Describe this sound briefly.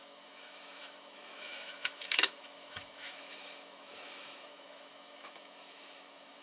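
Mostly near silence, with faint handling sounds of a circuit board and small tools.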